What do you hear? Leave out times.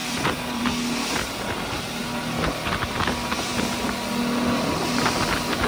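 Outboard-powered center-console fishing boat running at speed: engine drone under rushing spray and wind on the microphone.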